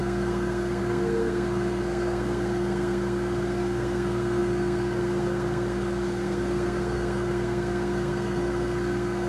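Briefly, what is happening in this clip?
Kitchen refrigerator running: a steady hum made of several held tones.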